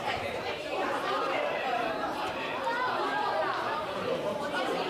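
Indistinct chatter of several overlapping voices, reverberating in a large room.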